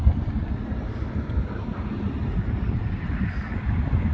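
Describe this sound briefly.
Wind buffeting the camera microphone: a low, fluctuating rumble with no distinct events.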